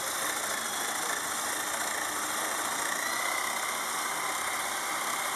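Homemade planetary gear train spinning at high speed, driven by a cordless drill: a steady mechanical whir of drill motor and meshing gears, with a faint whine that edges up slightly about one and a half seconds in.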